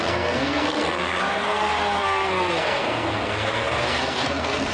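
Engines of several small demolition derby cars revving, the pitch rising and falling as the cars accelerate and back off. A few sharp knocks of impacts come near the end.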